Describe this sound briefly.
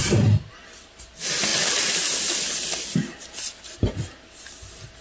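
Ink brush dragging across paper as a stroke is written, a soft scratchy rustle.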